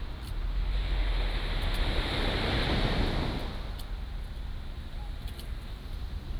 雙口, Lieyu Township - Birds and the waves
At the beach, Birds singing, Sound of the waves
金門縣 (Kinmen), 福建省, Mainland - Taiwan Border, 4 November 2014